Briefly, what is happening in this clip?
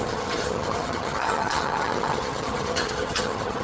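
Graphite pencil shading strokes rubbing on drawing paper.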